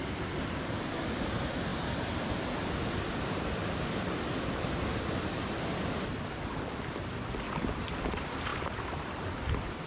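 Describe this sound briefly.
Steady rush of Setrock Creek's falling water, an even hiss with no break.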